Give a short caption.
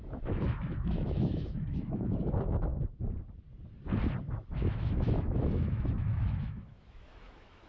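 Strong gusty wind buffeting the microphone in irregular blasts.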